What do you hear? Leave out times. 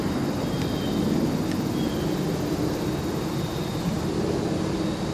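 Steady low drone of distant engine noise, with a few faint short high chirps scattered through it.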